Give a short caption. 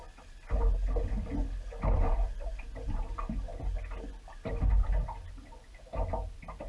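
Wind buffeting the microphone in several gusts, with water slapping and lapping against a small aluminium boat's hull.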